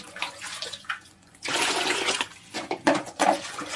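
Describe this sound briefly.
Water pouring into a plastic bucket as it fills.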